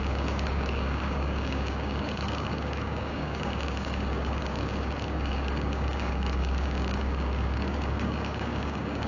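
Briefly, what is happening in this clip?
Stick-welding (shielded metal arc) electrode arc crackling and sizzling steadily while a bead is run along a vertical seam, over a steady low hum.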